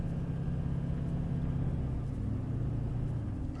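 Engine and tyre noise heard from inside a moving vehicle's cabin: a steady low engine drone over road rumble as it drives slowly along.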